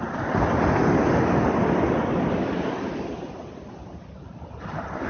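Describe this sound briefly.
Small sea waves breaking and washing up a sandy beach.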